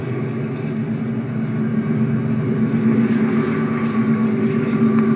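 Union Pacific coal train passing, with a steady low drone that grows louder in the second half and cuts off suddenly near the end.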